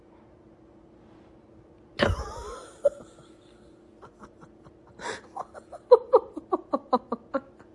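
A sudden sharp cry with a falling pitch about one and a half seconds in. Then, from about four and a half seconds in, a person laughs in a rapid run of short bursts for nearly three seconds. A faint steady hum lies underneath.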